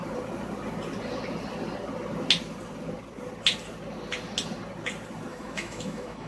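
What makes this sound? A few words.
lock pick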